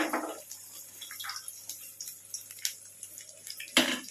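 Green peas and a chilli tipped into a kadhai of hot oil, landing with a short burst and then faint scattered ticks. A steel spatula knocks sharply against the pan about four seconds in.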